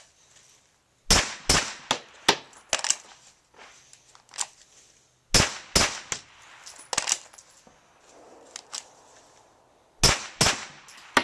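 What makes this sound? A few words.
pistol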